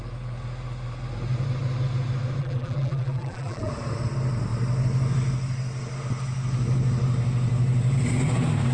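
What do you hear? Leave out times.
1970 Ford Torino GT's 351 Cleveland four-barrel V8 running, with a steady low exhaust note.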